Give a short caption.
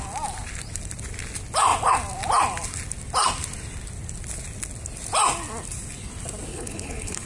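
Chihuahua barking.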